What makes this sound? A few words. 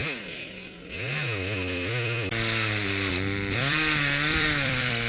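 chainsaw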